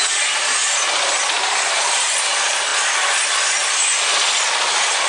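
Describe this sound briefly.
Double-stack intermodal freight train's well cars rolling past, their steel wheels on the rails making a steady rubbing noise.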